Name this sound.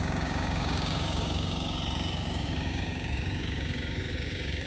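auto-rickshaw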